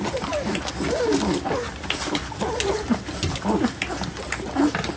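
Corgi puppies nursing: many short, faint squeaks from the pups, with soft clicks of suckling.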